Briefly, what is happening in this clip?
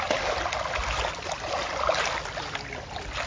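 Small lake waves lapping and splashing against shoreline rocks, an uneven watery hiss with little splashes that swells and fades.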